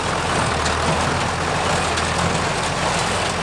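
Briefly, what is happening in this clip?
Tractor engine pulling a New Holland wire-tie square baler that is running and baling hay: a steady mechanical din with a low engine drone.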